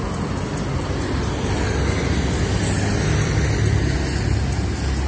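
Mercedes-Benz O500R 1836 coach's diesel engine running as the bus moves off slowly, a steady low rumble that grows a little louder about halfway through.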